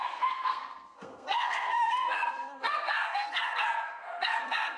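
Several puppies locked in cells yelping and whining at once, high-pitched overlapping calls, loud and continuous, with a brief lull about a second in.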